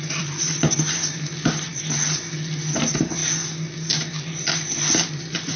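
A hand kneading soft, buttery dough in a stainless steel bowl: soft squishing of the dough, with a handful of irregular sharp knocks against the metal bowl, over a steady low hum.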